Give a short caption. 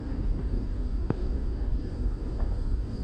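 Crickets chirping in a steady high pulsing chorus over a low rumble, with a few faint ticks scattered through.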